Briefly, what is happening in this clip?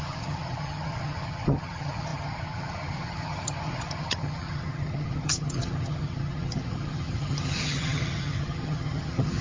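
Truck's diesel engine running steadily under way, with road noise.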